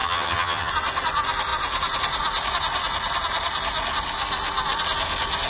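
1/16-scale WPL C24 RC crawler's small electric motor and geared drivetrain whirring steadily as the truck drives close by, with a fast, fine flutter in the sound; it cuts off suddenly near the end.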